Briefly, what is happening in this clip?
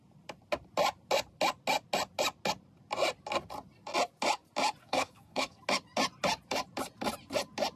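Hand file rasping on the metal hook end of a small tool, shaping it into a pick.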